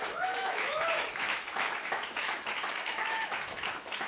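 Audience applauding, with a few rising-and-falling calls over the clapping in the first second and a half and again about three seconds in.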